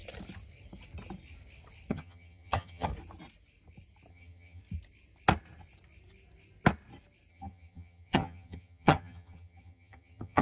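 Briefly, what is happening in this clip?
Meat cleaver chopping a whole black-skinned chicken into pieces on a wooden chopping block.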